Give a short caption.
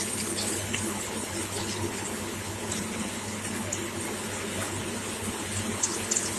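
Bitter gourd slices deep-frying in hot oil in a kadai.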